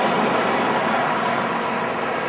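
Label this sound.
engine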